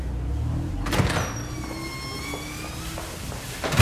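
Doors and a vehicle: a low rumble of an idling car, a door knock about a second in, then a long squeak of a door hinge for about a second and a half, and a heavy thud at the very end.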